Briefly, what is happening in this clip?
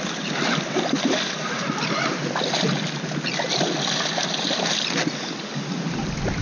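Water splashing and lapping around a small boat, with wind on the microphone and scattered small knocks.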